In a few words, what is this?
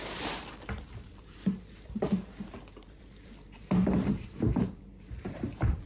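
plastic bag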